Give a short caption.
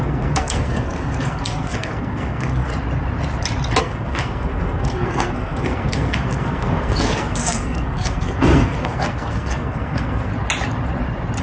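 Close-up chewing and crunching of papaya salad and raw yard-long beans.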